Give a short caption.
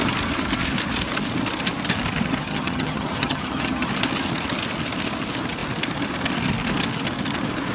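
Lego train's small electric motor whirring steadily as the train runs along plastic Lego track, with the wheels rattling and a few short clicks along the way.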